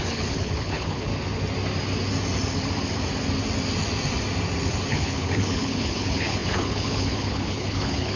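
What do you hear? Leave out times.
Hydraulic excavator diesel engines running steadily under working load, with a few brief knocks scattered through.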